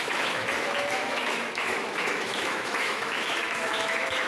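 Applause from a roomful of boys clapping, steady and dense.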